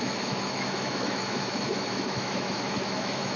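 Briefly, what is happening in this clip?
Low, steady background hiss with a faint electrical hum and a thin high whine, broken by a few faint clicks: open-microphone noise on an online call with nobody speaking.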